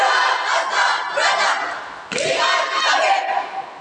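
A group of voices shouting together in unison, in two loud bursts of about two seconds each, the second starting a little past two seconds in.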